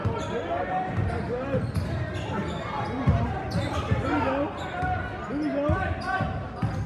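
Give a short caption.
Basketball dribbled repeatedly on a hardwood gym floor, the bounces echoing in a large hall, under the chatter and shouts of players and spectators.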